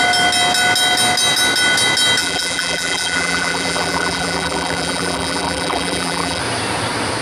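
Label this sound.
crossing bell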